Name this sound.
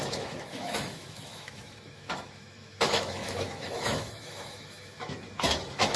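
machine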